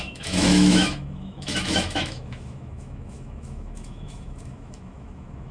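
Jack industrial sewing machine stitching in three short bursts, the loudest about half a second in, followed by a low steady hum.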